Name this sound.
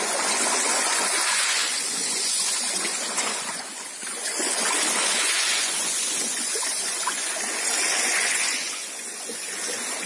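waves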